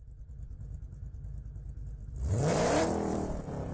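Car engine running with a low rumble, then revved sharply about two and a half seconds in, its pitch rising and holding higher.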